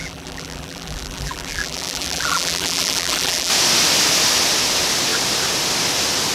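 Backyard hens giving a few faint, short clucks. About two and a half seconds in, a steady hiss of unknown source swells up, becomes the loudest sound and holds.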